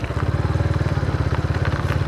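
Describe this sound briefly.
Motorcycle engine running under way, with a steady rapid exhaust pulse.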